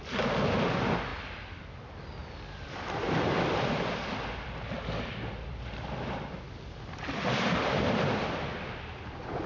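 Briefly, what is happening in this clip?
Small sea waves breaking and washing over a pebble shingle beach.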